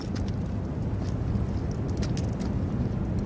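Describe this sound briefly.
Iron chain of a prisoner's shackles jingling and clinking as he shifts with a staff, in a few separate light clinks scattered over a steady low background.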